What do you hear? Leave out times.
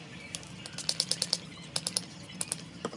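Light, quick clicking taps from makeup being dabbed onto the face.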